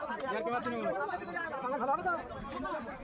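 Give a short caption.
Several people talking over one another: busy market chatter.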